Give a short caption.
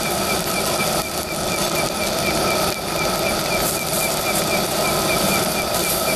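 Sausages and vegetables sizzling on a steel camp griddle plate, a steady hiss.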